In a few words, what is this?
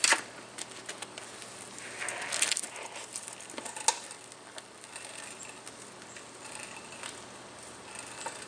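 outdoor ambience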